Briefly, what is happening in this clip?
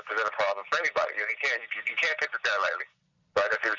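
Speech only: a person talking over a teleconference line, in phrases broken by short pauses.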